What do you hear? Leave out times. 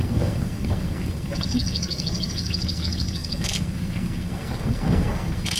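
Boat motor running steadily at a low, even pitch.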